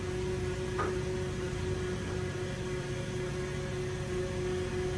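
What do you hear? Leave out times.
Machinery running with a steady drone: a low rumble under two constant humming tones.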